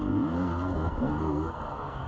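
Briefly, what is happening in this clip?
Dirt bike engine revving up and down again and again as it is ridden along a rough forest trail.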